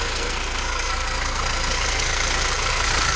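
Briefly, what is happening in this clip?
Mahindra Arjun Novo tractor's common-rail diesel engine just after starting.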